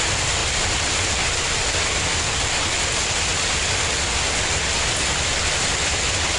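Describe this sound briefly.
Calm, steady rain falling on a tiled courtyard and garden plants: an even hiss of many drops, without change.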